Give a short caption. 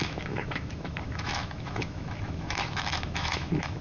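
A cat crunching dry kibble from a bowl, with irregular crisp crunches as it bites and chews.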